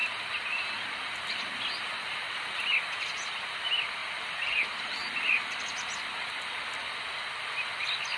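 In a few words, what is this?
bird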